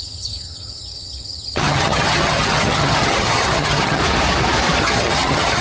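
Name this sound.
rain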